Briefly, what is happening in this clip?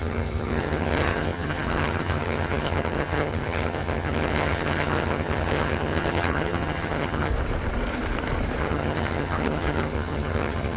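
Mountain bike rolling fast down a dirt singletrack: tyre noise and rattling of the bike over dirt and loose rocks, with a steady low rumble of wind buffeting the microphone.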